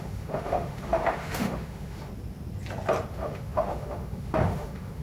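Irregular clicks, knocks and rustles from a hand-operated seagull puppet's handle, rods and wings as it is swung and flapped about, with two sharper knocks past the middle.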